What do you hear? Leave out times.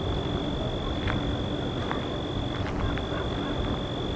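An insect trilling steadily on one high pitch.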